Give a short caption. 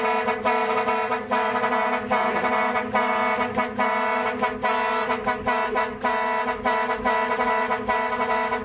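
Truck horn sounding a chord of several tones, blown in quick rhythmic bursts as a hand slaps the horn pad in the steering-wheel centre.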